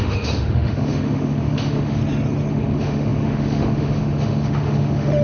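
A steady low machine hum, from about a second in, with a few faint light taps and clinks of metal tongs and utensils.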